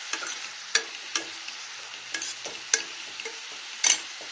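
Cabbage pickle (achar) frying in a pan: a steady sizzle of hot oil, with the stirring utensil clicking against the pan a dozen or so times.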